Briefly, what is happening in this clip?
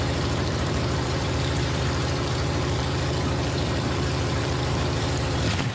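Small-block Chevy V8 on an engine run stand, running through open headers during the break-in run of a freshly built engine.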